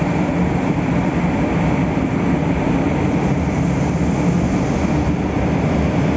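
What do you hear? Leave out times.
Continuous colour coating line for mild steel strip running: a steady, unbroken machinery noise with a low hum, from the strip rollers and the curing oven's blowers.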